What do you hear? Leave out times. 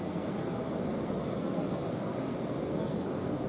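Steady rushing outdoor noise of wind and sea surf, even throughout with no single sound standing out.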